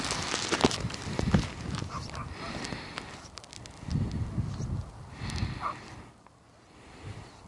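Crackling and rustling handling noise close to the microphone, with a few low rumbles in the middle, dying down near the end.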